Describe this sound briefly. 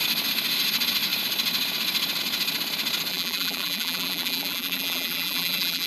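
Steam hissing steadily from the pressure valve of a Cuchen IH pressure rice cooker while it cooks sticky rice under pressure.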